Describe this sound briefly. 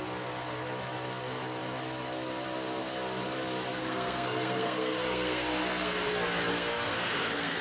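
Modified pulling pickup truck's engine at full throttle, dragging a weight-transfer sled: held at high, steady revs and growing louder.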